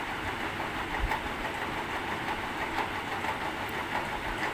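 Potato tikkis shallow-frying in oil in a nonstick pan on a low flame: a steady, even sizzle with fine crackles.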